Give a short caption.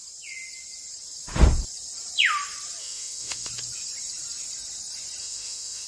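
Steady high chirring of crickets or other insects.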